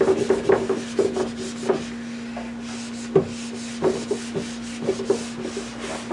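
Whiteboard being wiped clean by hand: a string of short rubbing strokes across the board's surface, some of them squeaking.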